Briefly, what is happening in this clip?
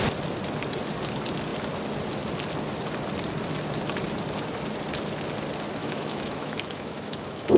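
Heavy rain falling on a grassy meadow, a dense hiss full of fine drop ticks.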